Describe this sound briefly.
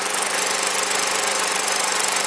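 Small overhead-valve engine in standard trim, without HHO, running steadily at a set speed under a constant electrical load of about 350 watts.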